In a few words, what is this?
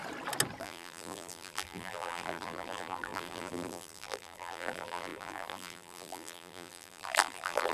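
water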